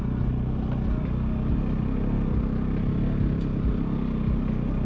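Motorcycle engine running steadily at an even pitch as the bike is ridden slowly over a rough dirt track.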